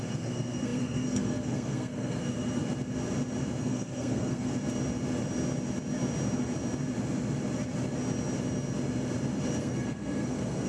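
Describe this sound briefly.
Cabin noise of a jet airliner climbing after takeoff, heard from inside at a window seat: a loud, steady low drone from the engines and airflow, with a thin, steady high whine over it.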